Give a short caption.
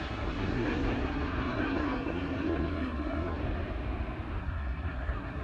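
Heavy jet airliner engines at takeoff thrust.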